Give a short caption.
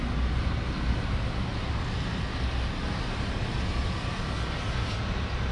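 Steady outdoor background noise with a low rumble, the sound of an urban street.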